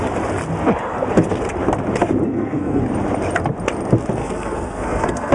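A hooked red drum splashing and thrashing at the surface alongside a fishing boat and then landing on the deck, with several sharp knocks over a steady rush of wind and water.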